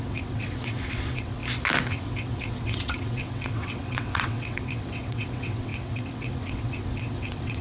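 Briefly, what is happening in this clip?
Even, rapid ticking of a clock over a low steady hum, with a few brief clicks of steel tweezers touching the watch movement as the pallet fork is worked into its pivot hole.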